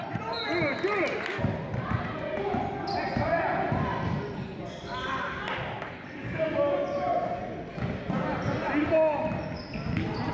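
Basketball game in a gym: the ball bouncing on the hardwood, sneakers squeaking in short repeated chirps, and indistinct voices from players and spectators, all echoing in the hall.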